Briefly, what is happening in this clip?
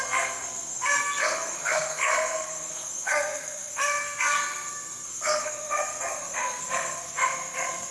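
A pack of beagles baying on a running rabbit, several voices overlapping in quick, uneven barks.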